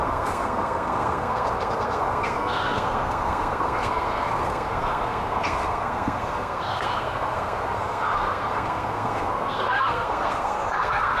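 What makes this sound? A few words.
goose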